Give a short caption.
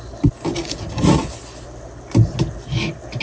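Flat-pack shelf panels of particleboard and small wooden pegs being handled during assembly: scraping and rubbing, broken by several sharp knocks.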